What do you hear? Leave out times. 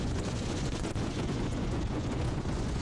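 Fireworks finale: a dense, unbroken barrage of aerial shells bursting and crackling. The sound is loud enough to overload the camera microphone into a constant distorted rumble.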